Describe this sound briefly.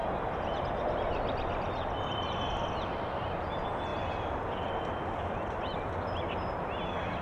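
Distant GE ES44AC diesel locomotive of a slow-moving freight train, a steady low drone under a constant rumbling hiss. Many short bird chirps and whistles sound over it.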